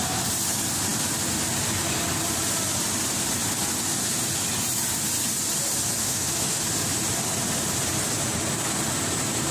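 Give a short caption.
Rubber profile extrusion and vulcanization machinery running: a steady mechanical hum under a strong, even hiss.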